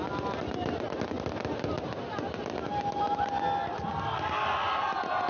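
Aerial fireworks going off with a dense run of small pops and crackles, over the shouting and chatter of a crowd.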